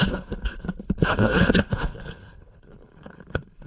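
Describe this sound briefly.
Paddle strokes and water sloshing against a stand-up paddleboard.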